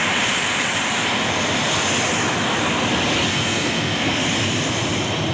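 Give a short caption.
Jet engines of Sukhoi Su-17 fighter-bombers running as they roll out and taxi after landing: a steady high whine over loud rushing noise.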